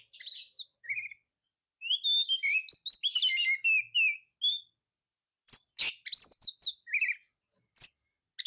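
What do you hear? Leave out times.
Oriental magpie-robin singing.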